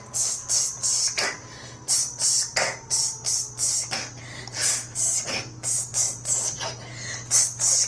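Human beatboxing: a quick, steady run of hissy hi-hat 'ts' sounds, about three a second, broken by occasional deeper boom strokes, laying down the beat for a rap. A steady low electrical hum runs underneath.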